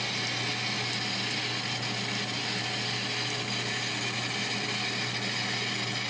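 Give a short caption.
Thin stream of tap water running steadily into a bathroom sink with a steady hiss, while a cat laps at the falling stream with quick, light tongue clicks.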